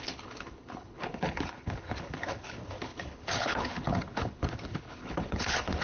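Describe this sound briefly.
Hands tearing open a cardboard Fruit Roll-Ups box and handling the plastic-wrapped contents: irregular crinkling and tearing of cardboard and plastic.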